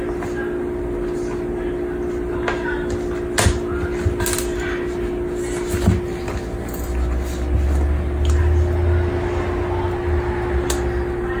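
A Bengal cat wrestling a running shoe: scuffs and a few sharp knocks of the shoe on the floor, the loudest about six seconds in, then a low rumble for a couple of seconds, over a steady hum.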